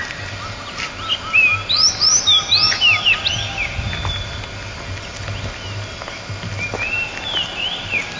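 Birds calling: a run of about ten short repeated notes together with several quick rising and falling whistles in the first half, and a few more chirps near the end, over faint outdoor background noise.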